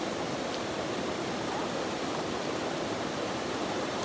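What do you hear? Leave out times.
Shallow river rushing over rocks, a steady even rush of water.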